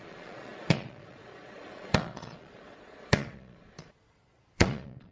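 A series of sharp, hard knocks with ringing tails: five loud strikes roughly a second and a half apart and one smaller one, over a faint crackling hiss that dies out near the end.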